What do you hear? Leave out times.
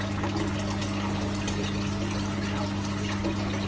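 Aquarium water bubbling and trickling, full of tiny pops from rising air bubbles, over a steady low hum of the tank's equipment.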